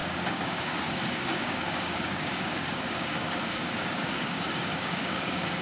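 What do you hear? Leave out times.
Kubota DC-105X crawler combine harvester's diesel engine and machinery running steadily, a constant engine hum with no change in speed.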